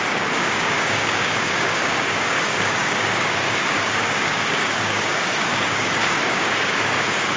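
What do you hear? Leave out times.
Heavy monsoon rain pouring down in a steady, even hiss.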